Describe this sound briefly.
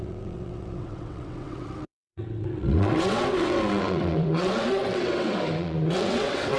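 Acura NSX V6 engine revved repeatedly through different aftermarket exhausts, including an RFY V4 titanium system, a Magnaflow cat-back and a Pride V2 titanium system. Each rev makes a quick rise and fall in pitch, and there are abrupt cuts from one car's exhaust to the next.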